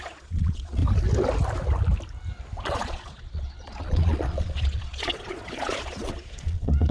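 Kayak paddling through a narrow reed-lined channel: paddle strokes in the water about every second, with reeds brushing the boat and dull rubbing and rustling from the plastic pouch around the recording phone.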